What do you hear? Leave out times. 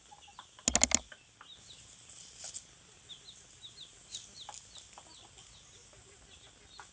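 Chickens clucking, with faint high chirping going on throughout.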